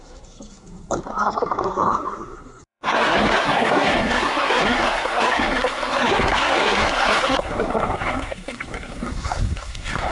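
Water rushing and splashing around a kayak paddled down a shallow river. It is faint at first, then louder with splashes, and the sound breaks off abruptly twice where short clips are joined.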